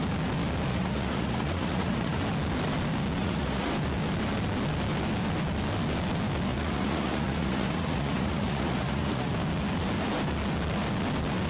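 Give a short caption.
Loud, steady din of a packed festival street crowd.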